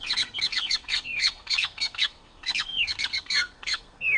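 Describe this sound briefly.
Busy wetland bird chorus: many birds calling at once in quick, overlapping notes, with ibis calls standing out among them. The calling thins briefly a few times before picking up again.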